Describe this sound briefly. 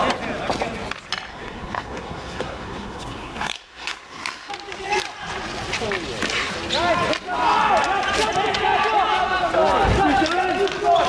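Street hockey play: players calling out and shouting over the sharp clacks of sticks striking the ball and the pavement.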